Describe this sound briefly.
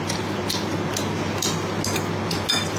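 A metal spoon and fork clinking and scraping against a ceramic bowl while mixing and scooping rice.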